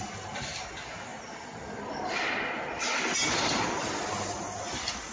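Platform-table spot welding machine making a series of spot welds on sheet metal with a handheld electrode: each weld is a short hissing crackle of spatter over a low electrical buzz. The loudest comes about three seconds in, and a short sharp one follows near the end.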